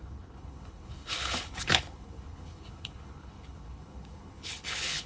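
Utility knife blade drawn through thin cereal-box card: two short scratchy cutting strokes, one about a second in with a sharp click at its end, and another about four and a half seconds in.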